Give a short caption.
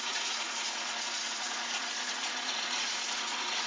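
ORPAT mixer grinder running at full speed, with hard pieces of dried turmeric rattling in its stainless-steel jar as they are ground to powder.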